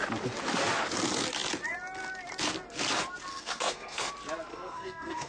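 Voices talking, with several sharp knocks as boxes are handled and loaded.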